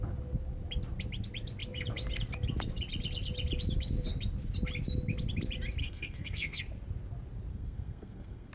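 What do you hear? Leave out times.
European goldfinch singing.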